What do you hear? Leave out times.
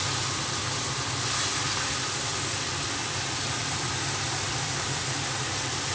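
Kailan (Chinese broccoli) sizzling steadily in a hot frying pan as it stir-fries, an even hiss with a low steady hum beneath.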